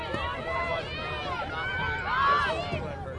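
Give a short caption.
Several voices shouting short calls at once across the field during live play, no clear words, over a steady low outdoor rumble.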